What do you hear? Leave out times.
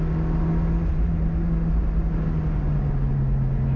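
Honda Civic Si's turbocharged 1.5-litre four-cylinder, running a 27Won W2 turbo, pulling hard on track, heard from inside the cabin. The engine note climbs slowly and falls away several times.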